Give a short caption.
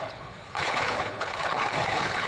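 Hitachi Zaxis excavator's diesel engine running steadily while its demolition grab tears into a bungalow's timber roof and walls.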